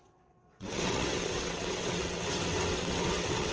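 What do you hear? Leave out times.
Sewing machine running in two long stretches.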